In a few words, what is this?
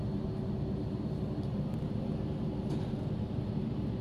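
ferry engine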